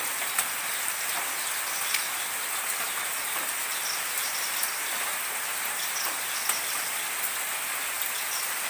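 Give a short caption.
Steady hiss of rain.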